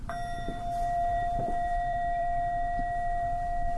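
A singing bowl struck once about a quarter-second in, then ringing on with a steady, sustained tone of several pitches.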